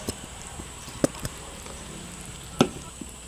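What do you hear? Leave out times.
Hot cooking oil in a wok sizzling around a dollop of red sauce, with a handful of sharp pops and crackles.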